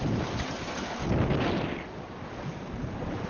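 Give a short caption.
Wind buffeting the microphone over the rush of waves and water along the hull of a sailboat reaching in about 20 knots of wind.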